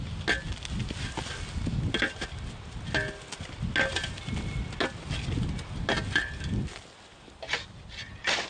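Steel shovel blade chopping and tamping clay soil, packing it in around a culvert, with a sharp strike about once a second, several with a short metallic ring. A low wind rumble runs underneath.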